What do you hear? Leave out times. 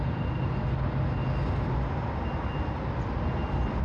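San Diego Trolley light-rail cars running on electric traction.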